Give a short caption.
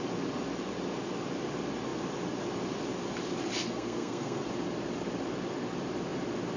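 Steady low hum and rushing hiss of a reef aquarium's running pumps and water flow.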